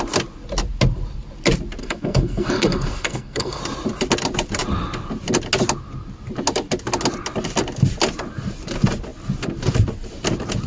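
Pedal of a VW Passat B6 pumped by hand a few times, giving a string of irregular clicks and knocks from the pedal and its linkage, while the freshly bled hydraulic system is checked for leaks. The pedal is light enough to press with a finger.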